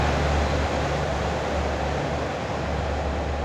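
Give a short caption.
Passenger coaches of a departing train rolling past a station platform: a steady rumble of wheels on rail.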